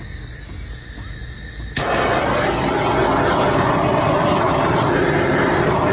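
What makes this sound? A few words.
blow torch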